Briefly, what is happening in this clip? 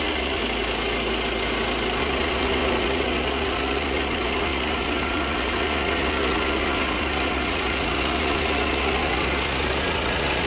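Water trickling faintly into the blade-lube tank.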